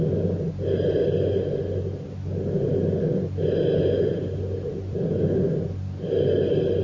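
Cavernous bronchial breath sounds heard through a stethoscope: low-pitched and hollow, three breath cycles, each a softer inspiration followed by a louder expiration. They are the sign of an underlying lung cavity with irregular walls, or of an open pneumothorax.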